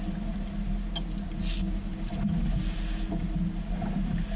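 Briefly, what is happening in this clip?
Twin Honda outboard motors running with a steady low hum.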